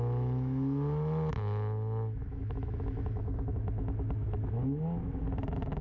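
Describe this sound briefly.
VW Golf 7 GTI's turbocharged 2.0-litre four-cylinder exhaust, heard at the rear bumper, pulling hard several times with rising pitch. Between the pulls come long stretches of rapid crackling and popping on overrun: the overrun burble (Schubblubbern) in the rival tuner's software, which he finds applied far too long and too loud.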